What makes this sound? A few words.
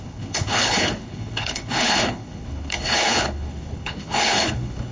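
file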